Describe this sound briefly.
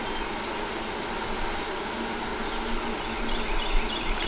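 A honeybee colony roaring loudly as its nuc is opened and frames are moved: a steady, dense buzz of many bees, with a low rumble underneath. The roar leaves the beekeeper wondering whether he dropped the queen.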